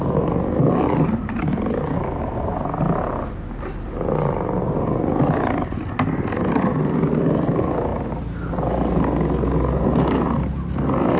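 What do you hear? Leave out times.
Skateboard wheels rolling on a concrete skatepark ramp.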